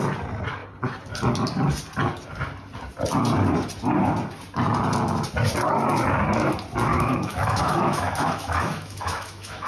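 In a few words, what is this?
dog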